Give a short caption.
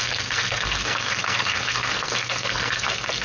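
Breaded chicken wings deep-frying in hot oil in an enameled Dutch oven: a dense, steady crackling sizzle of many small pops.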